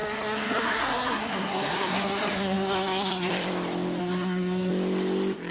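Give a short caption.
Group A Lancia Delta rally cars' turbocharged 2.0-litre four-cylinder engines revving hard, the pitch climbing and dropping through repeated gear changes as the cars go by at full speed.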